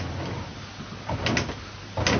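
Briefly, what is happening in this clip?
Homemade table saw's tilting mechanism being worked by hand, the stopped blade and motor assembly swinging back toward upright. It gives a series of sliding scrapes and knocks.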